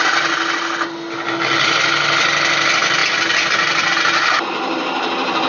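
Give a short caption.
Wood lathe spinning a poplar blank while a gouge cuts the opening.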